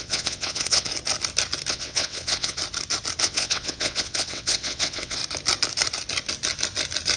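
Hand pepper mill grinding black pepper: a fast, steady run of dry crunching clicks that stops near the end.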